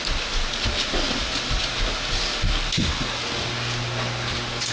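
Steady hiss of a home camcorder's sound track with a few short knocks from the boy moving on the bunk bed and from the camera being handled. A low steady hum comes in about three and a half seconds in.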